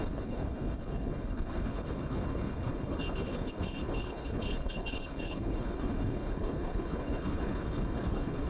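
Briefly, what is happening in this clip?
Heavy wind noise on the microphone over the steady running of a KTM Duke motorcycle's engine at highway speed.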